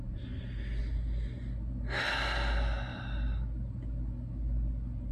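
A man's long sigh starting about one and a half seconds in, with a fainter breath just before it, over a low steady hum.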